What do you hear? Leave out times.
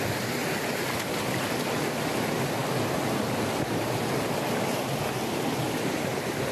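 A fast, shallow stream rushing over rocks: a steady, loud, unbroken wash of water noise.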